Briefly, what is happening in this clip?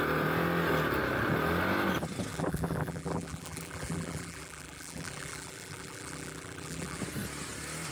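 Hero Xpulse 200 4V's single-cylinder engine running as the motorcycle is ridden over a rough dirt trail, with clatter and knocks.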